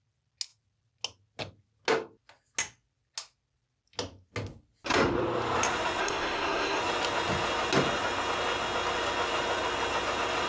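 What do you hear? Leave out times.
Scattered sharp metallic clicks and clunks as the cast-iron hex-turret tailstock is handled and worked.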